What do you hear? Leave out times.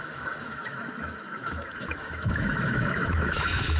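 Scuba diver breathing through a regulator underwater.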